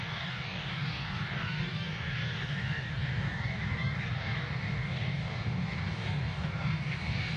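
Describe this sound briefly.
Turbofan engines of a jet airliner spooling up to takeoff thrust.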